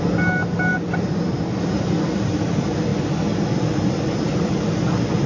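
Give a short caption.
Cabin noise of a Cessna P210 Silver Eagle's Rolls-Royce (Allison) 250 turboprop engine and propeller at steady power on approach: an even, unchanging drone with a faint high whine that comes and goes above it.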